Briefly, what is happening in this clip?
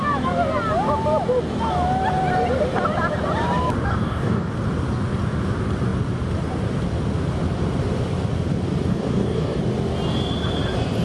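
Steady, loud rumble of traffic and outdoor noise.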